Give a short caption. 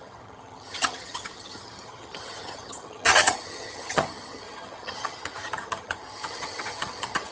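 Steel mesh hydraulic oil strainer being dunked and swished in petrol in a cut-down plastic milk carton: liquid sloshing and dripping, with scattered small knocks of the strainer against the plastic.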